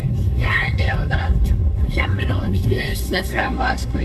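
Steady low road and engine rumble of a car driving, heard from inside the cabin, under a voice talking.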